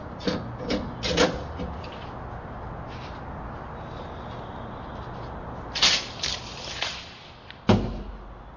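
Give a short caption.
A tape measure handled against the plywood of a wooden aircraft fuselage: about five light, ringing knocks in quick succession, a few short rustles.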